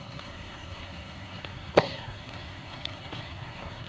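Red tilapia feeding at the surface of a small pond: one sharp plop about two seconds in and a few faint ticks, over a steady low background hiss.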